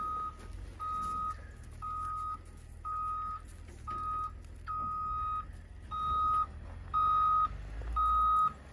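Reversing alarm of a Caterpillar wheel loader beeping as the loader backs up: a single steady tone about once a second, nine beeps in all, over a low rumble. The beeping stops near the end.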